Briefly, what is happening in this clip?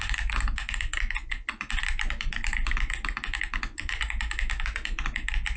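Continuous fast typing on a KBD67 Lite R2 custom mechanical keyboard with lubed Gazzew Boba U4T tactile switches, lubed PC stabilizers and PBT KAT Alpha keycaps, a deep, thocky stream of keystrokes.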